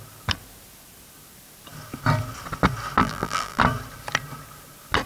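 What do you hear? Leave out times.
Window glass knocking and tapping irregularly as hurricane winds drive rain and debris against it.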